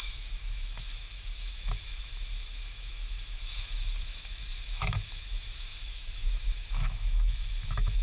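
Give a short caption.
Footsteps through dry leaf litter and brush: scattered crunches and twig snaps over a steady low rumble.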